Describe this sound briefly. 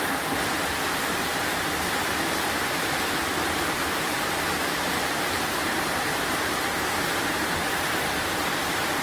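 Steady rain falling on a corrugated metal roof and streaming off its edge: a continuous, even rush of water.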